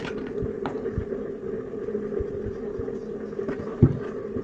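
A few light clicks of a metal spoon against a small ceramic bowl as a thick soy-sauce marinade is stirred, over a steady low hum.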